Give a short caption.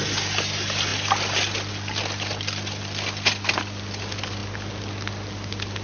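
Fire crackling.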